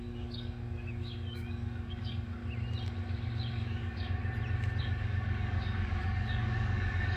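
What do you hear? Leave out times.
Low rumble of an approaching Norfolk Southern EMD SD70ACe diesel locomotive leading a ballast train, growing steadily louder.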